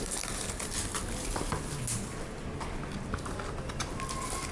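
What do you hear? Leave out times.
Plastic wrapping and a foil trading-card pack crinkling and tearing as they are handled and opened, with scattered small clicks and rustles.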